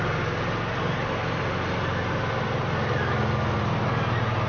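Engine of an open trail vehicle running steadily as it carries riders slowly uphill: a low, even engine hum with road and movement noise over it, the note shifting slightly about four seconds in.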